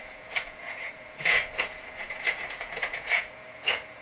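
Light metallic clicks and taps of a screwdriver and small Torx screws on the Xbox One's sheet-metal shield plate, about six in all, the loudest about one and a half seconds in.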